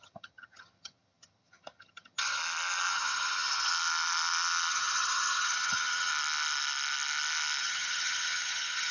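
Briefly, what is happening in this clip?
Clicks from the mechanism of a Contax D SLR camera being worked by hand.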